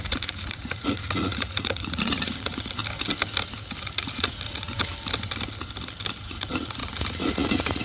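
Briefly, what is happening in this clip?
Model steam engine driving a cast-iron coffee grinder through a belt and roller chain: steady mechanical running with many small irregular clicks as the grinder works through coffee beans.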